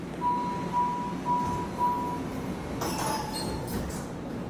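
MARTA rail car's door-closing warning chime: four short steady beeps about half a second apart. About three seconds in, a burst of hissing and high squealing follows as the doors close, over the low rumble of the car.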